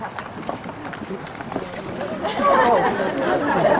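Crowd of guests chatting, many overlapping voices, swelling louder about halfway through. A few scattered claps come near the start.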